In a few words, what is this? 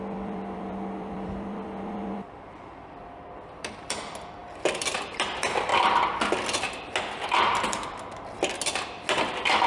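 vending machine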